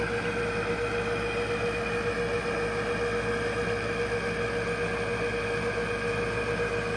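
Aquarium equipment humming steadily: a constant tone over an even bed of noise.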